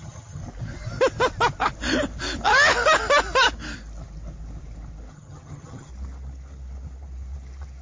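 Jeep Cherokee engine running with a low steady rumble as it wades through deep water, with water sloshing and churning around the body, the rumble growing stronger near the end as the exhaust bubbles out under the water at the rear. Loud voices break in from about a half to three and a half seconds in.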